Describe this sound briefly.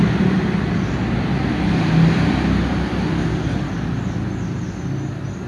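Domestic kittens purring: a steady, rough low rumble.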